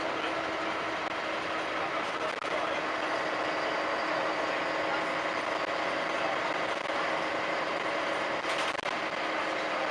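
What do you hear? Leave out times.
Interior of a single-deck bus under way, heard from a passenger seat: a steady drone of engine and running gear with several whining tones that slide in pitch now and then, and rattling of the body and fittings.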